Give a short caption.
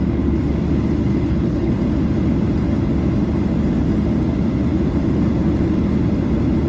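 Steady low rumble of engine and rushing air inside the cabin of a Boeing 737-800 climbing after takeoff, heard from a window seat over the wing, its CFM56 turbofans under climb power, with a faint steady whine on top.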